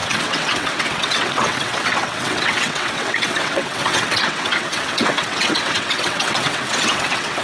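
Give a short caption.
Heavy hail pelting down: a dense, steady clatter of countless hailstones striking the ground and splashing into a pool, over an even hiss of the driving storm.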